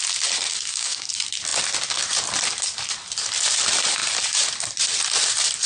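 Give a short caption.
Small clear plastic bags of diamond painting drills crinkling as they are handled, an irregular run of crackles.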